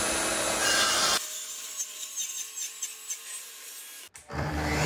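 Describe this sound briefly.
Festool plunge track saw cutting a bevel into a thick wooden slab: the motor whines and the blade rasps through the wood in several separate stretches of cutting.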